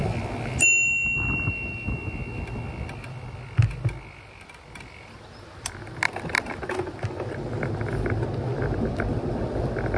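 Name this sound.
bicycle bell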